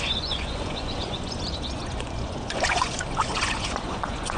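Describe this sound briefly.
Outdoor ambience with a steady low rumble and a few faint high chirps early on.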